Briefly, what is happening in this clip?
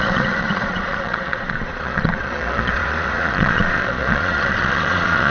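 Rental kart's engine running hard on track, its pitch rising and falling several times as it revs up along the straights and drops back for the corners.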